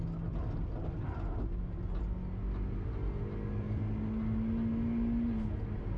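Turbocharged Mazda MX-5 engine under load at speed. Its note climbs steadily for about two seconds, drops sharply at an upshift about five and a half seconds in, then pulls on, over a heavy rush of road noise.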